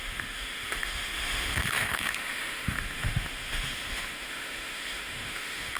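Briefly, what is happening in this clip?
Creek whitewater rushing steadily past a kayak running small rapids.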